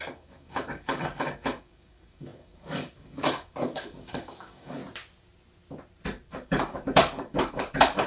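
Pencil marking on a wooden wall, tracing the outline of an outlet-box hole in a series of short, irregular scratching strokes, busiest near the end.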